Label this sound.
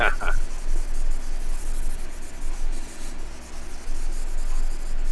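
humming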